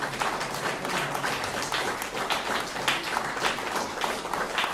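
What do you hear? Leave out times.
A small audience applauding.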